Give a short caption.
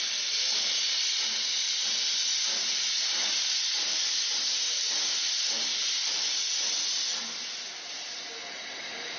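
Metropolitan Railway No. 1, an 0-4-4 steam tank engine, approaching with a steady rumble.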